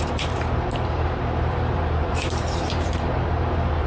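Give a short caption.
Scissors snipping through a small paper label: several short, sharp cuts in little groups.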